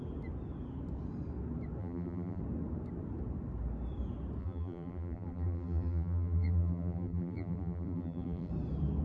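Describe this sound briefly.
Birds calling outdoors.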